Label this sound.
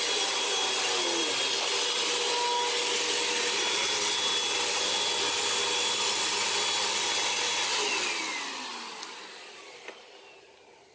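vacuum cleaner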